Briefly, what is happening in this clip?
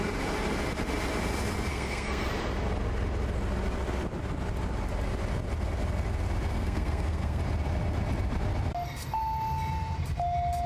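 MBTA commuter rail train pulling into the station.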